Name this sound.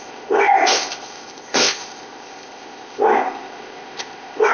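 spray bottle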